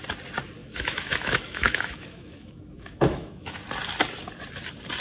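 Padded mailer envelopes crinkling and rustling as they are handled, with irregular crackles and one sharper, louder crackle about three seconds in.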